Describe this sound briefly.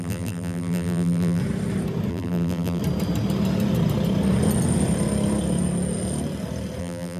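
A steady engine-like rumble.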